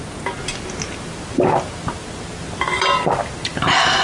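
A person drinking from an insulated metal water bottle: quiet swallows and small clicks, then a short voiced breath out about three seconds in.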